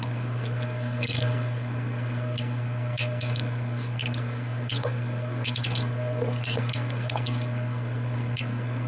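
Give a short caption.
LEGO Technic 42005 Monster Truck handled and rolled by hand on a hardwood floor: faint, irregular plastic clicks and ticks from its parts and wheels, over a low steady hum.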